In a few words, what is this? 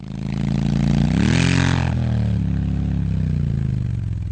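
engine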